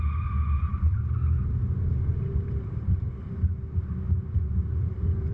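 Volkswagen Golf TDI's turbodiesel four-cylinder running hard, heard from inside the cabin over a heavy low rumble. The tyres squeal through the first second as the car comes out of a bend, then fade.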